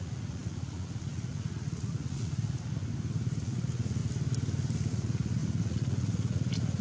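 A steady low rumble that grows slowly louder, with a couple of faint clicks.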